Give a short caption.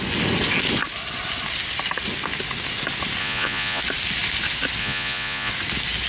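A knife tapping on a wooden cutting board as garlic is cut.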